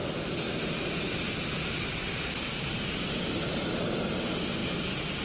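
Abrasive blast nozzle spraying fine crushed glass against a steel boat hull: a steady, loud hiss of compressed air and grit.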